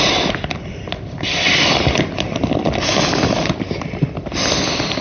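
Air being blown by mouth into the valve of a Sea to Summit inflatable sleeping mat: four rushing puffs about a second and a half apart, with small clicks between them, as the mat inflates.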